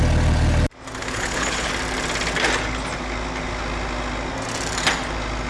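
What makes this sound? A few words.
engine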